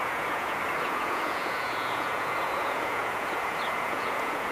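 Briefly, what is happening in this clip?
Boeing 757-200's jet engines at idle as the airliner taxis after landing: a steady distant rush with a faint high whine.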